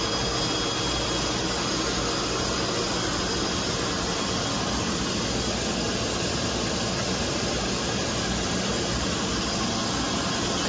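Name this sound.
CNC spindle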